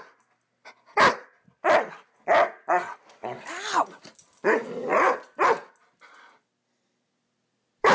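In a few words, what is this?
dog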